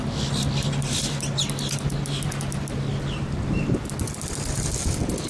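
Birds chirping over the steady hum of a distant boat engine. The hum fades out about two-thirds of the way through, and a fast run of clicks starts at the same time.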